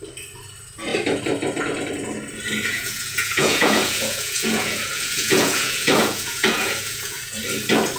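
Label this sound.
frying pan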